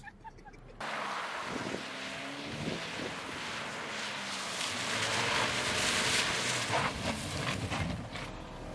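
Toyota Corolla hatchback driving round a wet skid pad: a steady hiss of tyres throwing water, with the engine faint beneath it. It starts about a second in, swells to its loudest around the middle as the car comes close, then eases off.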